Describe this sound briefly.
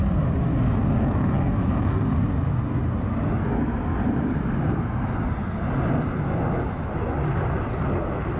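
Jet noise from a General Dynamics F-16 Fighting Falcon in flight: a loud, steady low rumble that swells and eases slightly.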